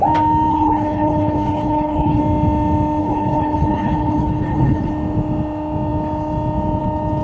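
Dump trailer's electric hydraulic pump switched on with a click, briefly spinning up and then running with a steady whine as the dump bed lifts.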